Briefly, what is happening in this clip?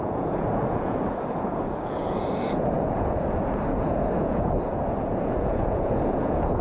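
Loud, steady rush of whitewater rapids around a kayak, heard through a helmet camera with wind on its microphone.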